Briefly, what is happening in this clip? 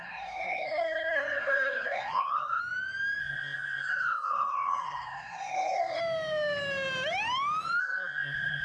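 Wildland grass fire truck's siren on wail.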